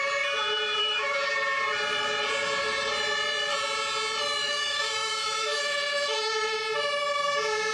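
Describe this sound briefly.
Several German two-tone fire-engine sirens alternating high and low, running out of step with each other.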